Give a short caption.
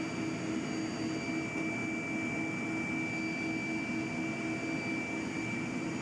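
Mil Mi-8 helicopter's twin turboshaft engines and rotor heard from inside the cockpit: a loud, steady turbine whine over a dense rumble.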